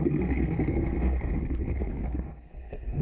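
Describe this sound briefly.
Scuba breathing through a regulator underwater: a hissing inhale.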